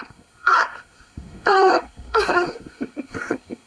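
A toddler laughing in separate bursts: breathy outbursts, a couple of short high-pitched squeals, and a run of quick little giggles near the end.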